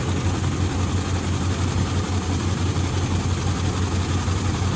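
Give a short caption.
Combine harvester's engine running steadily as its unloading auger pours threshed wheat grain out of the spout, a continuous low hum under an even rushing noise.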